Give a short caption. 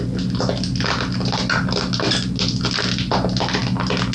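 Soapy hands rubbing and squeezing thick lather over a sink: irregular wet squishing with small crackles and pops of foam.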